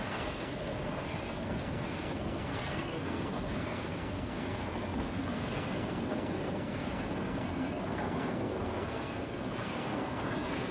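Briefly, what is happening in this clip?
CSX intermodal freight train passing at close range: a steady rolling rumble of the cars with the wheels clicking over rail joints.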